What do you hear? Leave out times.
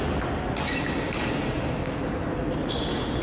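Table tennis rallies: a celluloid-type ball clicking sharply off the bats and bouncing on the table, in irregular runs of hits.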